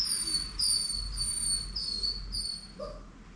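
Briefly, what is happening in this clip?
Puppy whining in about ten short, very high-pitched squeals.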